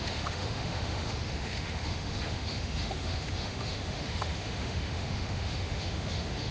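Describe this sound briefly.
Shallow mountain stream running over rocks: a steady rushing with a low rumble.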